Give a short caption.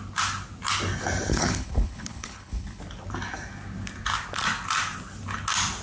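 Plastic 3x3 Rubik's cube being turned by hand: irregular runs of quick clicking and clacking as the layers rotate, with short pauses between runs.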